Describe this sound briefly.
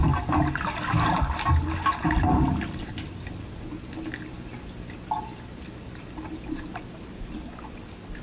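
Muffled splashing and gurgling of pool water heard through a camera held underwater while a swimmer moves overhead, with three louder surges of sloshing.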